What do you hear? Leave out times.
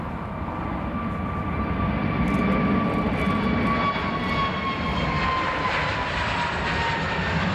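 Jet engines of an Airbus A321neo moving past on the runway for departure.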